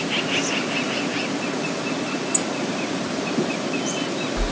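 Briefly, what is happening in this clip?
Steady rush of flowing river water.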